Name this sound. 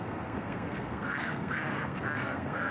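duck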